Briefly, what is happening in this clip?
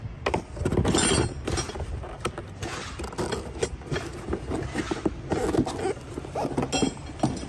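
A cardboard box and loose metal parts handled.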